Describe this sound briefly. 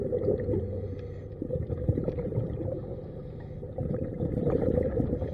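Muffled underwater sound beneath a boat's hull: a steady low mechanical hum carried through the water.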